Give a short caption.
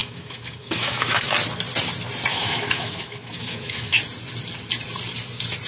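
Eating a sub sandwich: chewing and the rustle of its paper wrapper as the bitten piece is set down, in irregular crackles.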